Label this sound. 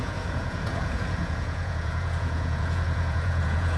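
bulldozer engine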